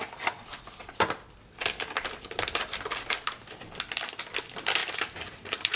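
Instant pack film being unwrapped: a few sharp clicks as the cardboard box is opened, then, from about one and a half seconds in, a dense run of crackles as the foil pouch is crinkled and torn open.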